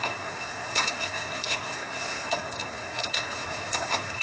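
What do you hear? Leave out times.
Scattered, irregular light metal clicks and clinks as a screwdriver works a small retaining screw into a car's rear brake drum.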